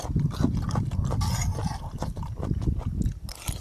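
A man chewing a mouthful of food, picked up close by a clip-on microphone as a run of low mouth noises and small clicks, fading near the end.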